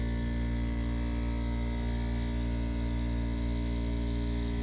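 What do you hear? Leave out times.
Air compressor running steadily with a low hum while a crusher's punch is forced through a desktop hard drive.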